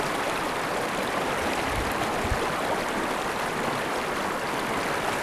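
Steady rushing of river rapids, a field recording of moving water.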